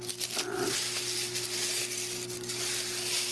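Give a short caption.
Plastic courier mailer bag crinkling and crackling steadily as it is handled and worked open by hand, over a steady low hum.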